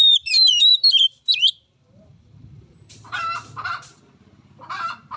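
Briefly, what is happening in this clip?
Oriental magpie-robin singing loudly.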